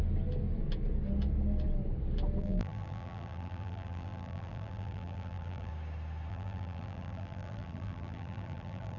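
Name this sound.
tractor engine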